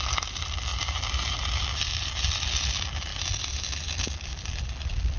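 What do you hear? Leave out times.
Campfire crackling steadily, a dense hiss of small pops over a low rumble.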